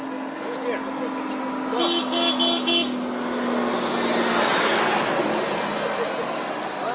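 A vehicle horn gives four quick beeps about two seconds in, over a steady low hum and faint background voices. A broad rushing noise swells after the halfway point.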